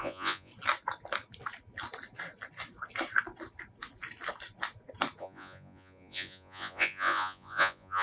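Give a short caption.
Close-miked eating.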